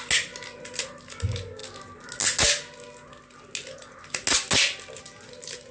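Adhesive tape being pulled off the roll in short, sharp rips: two quick ones at the start, a longer one about two and a half seconds in, and two more close together about four and a half seconds in.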